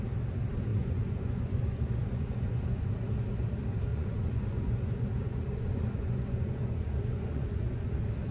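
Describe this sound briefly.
John Deere 9760 combine running steadily while harvesting corn, heard from inside the cab as an even, loud hum of engine and threshing machinery.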